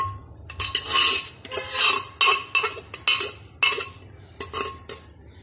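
Steel ladle scraping and knocking against the inside and rim of a metal cooker as half-cooked beef is scooped out into a pot of boiling rice. A quick, uneven series of metallic clanks and scrapes, about ten strikes.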